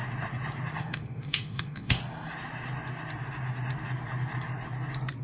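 Small handheld butane torch lighter in use: two sharp clicks about half a second apart, with a soft hiss between and after them, over a steady low hum.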